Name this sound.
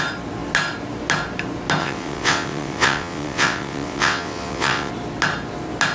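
anvil hammering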